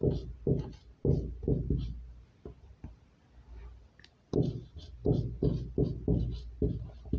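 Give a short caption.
Marker pen writing on a whiteboard.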